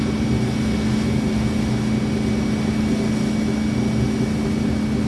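Steady drone of the 2020 Moomba Max wake boat's inboard engine pulling at surf speed, with the rush of its churning wake.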